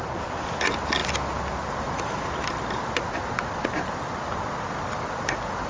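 Irregular sharp clicks over steady background noise: a loud one about half a second in, a few quick ones right after it, then single clicks every half second to a second, thinning out near the end.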